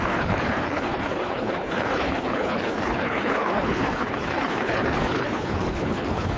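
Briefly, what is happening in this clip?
Wind rushing over the microphone of a bicycle-mounted action camera while riding: a loud, steady rush that swells and eases slightly.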